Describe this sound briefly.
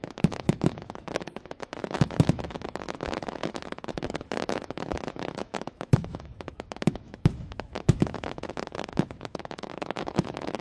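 Large fireworks display.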